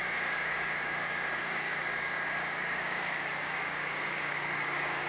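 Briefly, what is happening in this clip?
The Kohler engine of a 2012 Exmark Turf Tracer walk-behind mower running steadily.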